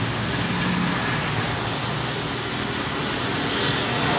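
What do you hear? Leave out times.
Road traffic passing.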